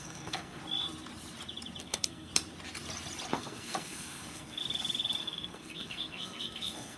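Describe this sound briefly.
Birds chirping in short, high, repeated trills, faint against the background.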